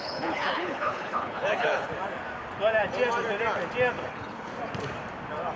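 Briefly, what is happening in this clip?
Footballers calling and shouting to each other during a minifootball match, with the sharp thud of the ball being kicked several times.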